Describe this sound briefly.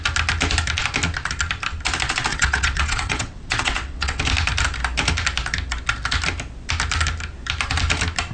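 Fast typing on a computer keyboard: rapid runs of key clicks broken by brief pauses between words, over a steady low hum.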